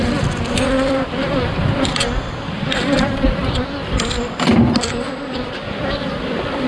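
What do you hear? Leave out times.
Honeybees humming steadily in a low, even drone around an open hive, with scattered clicks and knocks of hive frames and parts being handled.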